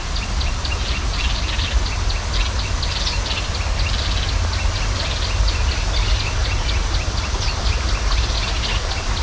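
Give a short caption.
Garden ambience: birds chirping.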